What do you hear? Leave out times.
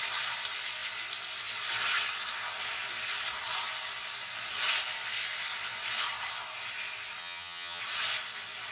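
Potatoes, onions, green chillies and freshly added tomato wedges sizzling in hot oil in a karahi while a spatula stirs and turns them. The hiss swells with each stroke of the spatula.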